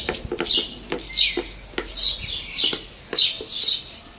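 A small bird chirping over and over in short, falling chirps, several a second, with soft clicks and squirts as liquid soap is squeezed from a plastic bottle onto a motorcycle tyre's bead.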